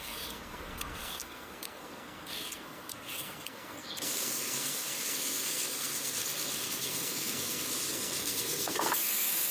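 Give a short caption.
Pressure cooker venting steam through its valve.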